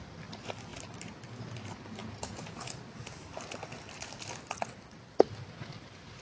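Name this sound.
clicks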